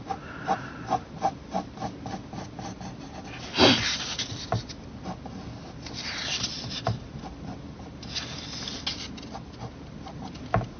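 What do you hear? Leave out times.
Pencil lead scratching faintly on paper as a circle in perspective is drawn: many short strokes and several longer curved sweeps.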